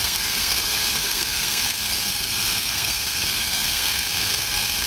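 Bacon frying in a pan on a portable gas stove: a steady, even sizzling hiss.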